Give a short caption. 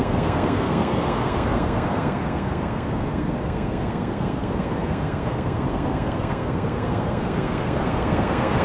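Heavy surf from a rough sea breaking on the shore.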